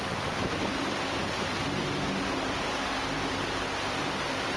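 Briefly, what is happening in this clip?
Open tour boat under way: its engine hums steadily beneath wind buffeting the microphone and water rushing past the hull.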